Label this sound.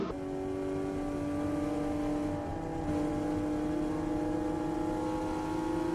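race car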